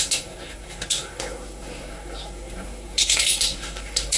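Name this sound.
ratchet wrench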